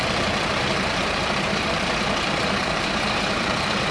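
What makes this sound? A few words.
fire engine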